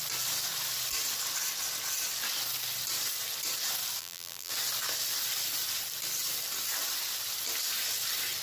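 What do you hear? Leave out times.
Spice masala with chopped tomatoes and green chillies sizzling in hot oil in a metal kadai, while a metal spatula is stirred through it with repeated scrapes and knocks against the pan. This is the masala being fried down (kashano) until cooked.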